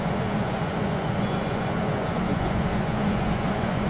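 Airbus A380's four Rolls-Royce Trent 900 jet engines droning steadily on approach, heard at a distance as an even rumble with a low hum.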